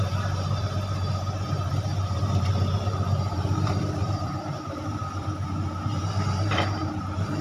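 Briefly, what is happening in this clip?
Diesel engine of a Komatsu long-reach excavator running steadily under load while the arm digs mud.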